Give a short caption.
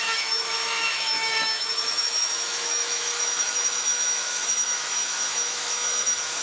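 An electric power tool's motor running steadily: a high, even whine over a hiss, its pitch wavering slightly.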